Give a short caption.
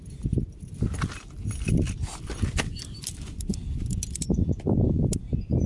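Handling of a canvas swag and its metal tent poles: irregular fabric rustling and crinkling mixed with poles clinking and knocking together as they are pulled out and assembled.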